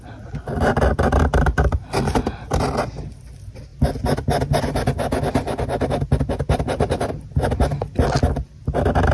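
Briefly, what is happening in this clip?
Black marker drawing on a printed paper sheet: scratchy strokes in short runs, broken by brief pauses.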